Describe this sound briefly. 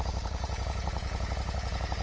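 Royal Enfield Continental GT 650's parallel-twin engine idling steadily.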